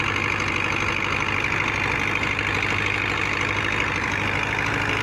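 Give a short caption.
Open inboard engine of a small wooden fishing boat running steadily at low revs.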